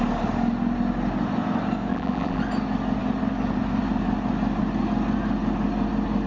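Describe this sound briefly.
Small four-wheeled diesel shunting locomotive's engine running steadily with a deep hum.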